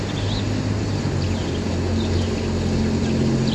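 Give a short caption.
Steady rain hiss with songbirds chirping in short scattered calls.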